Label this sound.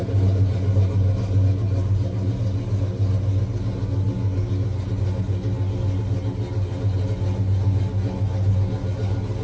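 car engine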